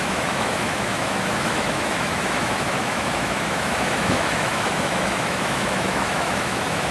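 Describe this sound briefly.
A steady, even rushing noise, like running water.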